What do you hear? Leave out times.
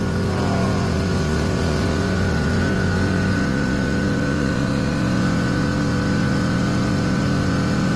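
Yanmar G900is inverter generator's small four-stroke engine pull-started with its new recoil rope. It catches at once and runs steadily at high speed.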